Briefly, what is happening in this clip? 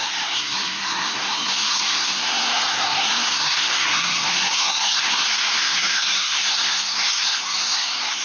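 Small two-stroke nitro engines of 1:8-scale off-road RC buggies, several at once, screaming and revving up and down as they race, with constant rises and falls in pitch.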